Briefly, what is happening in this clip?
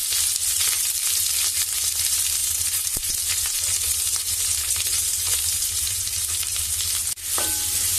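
Chopped onions and curry leaves sizzling in hot oil in a steel kadai, a steady hiss with scattered small pops.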